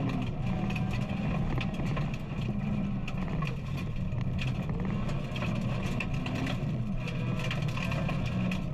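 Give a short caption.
Honda Civic rally car on a gravel stage, its engine revving up and dropping back again and again through gear changes as it approaches and passes.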